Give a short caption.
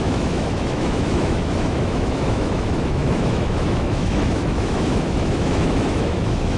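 Steady wind rushing over a motorcycle helmet camera's microphone while riding at road speed, heavy and low, with road and engine noise blended into it.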